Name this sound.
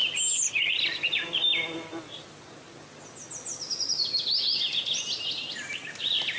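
bird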